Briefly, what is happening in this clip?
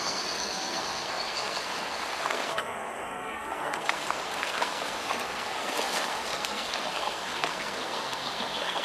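Shallow river running steadily over a stony riffle: a constant even wash of flowing water.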